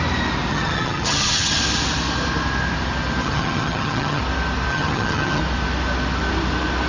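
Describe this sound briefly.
Class 158 diesel multiple unit's engines running as the train pulls slowly away, with a steady low rumble and a steady high whine.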